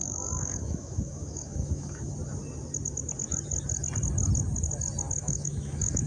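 An insect trilling high and steady, which stops about half a second in; from about two and a half seconds in it calls in quick, even pulses, about five a second. A low rumbling noise runs underneath.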